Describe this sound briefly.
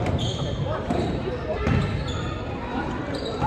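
Basketball bouncing on a hardwood gym floor, with short high squeaks and voices echoing in a large gym.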